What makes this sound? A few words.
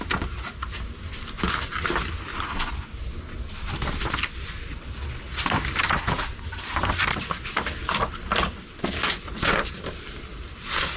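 toilet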